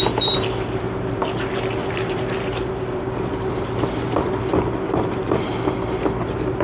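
Two short beeps from an induction cooktop's touch controls as the heat setting is changed, then about five light taps of a wooden spoon against a stainless steel skillet as butter is stirred into a pan sauce, over a steady faint hum.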